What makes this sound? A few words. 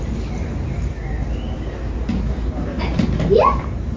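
child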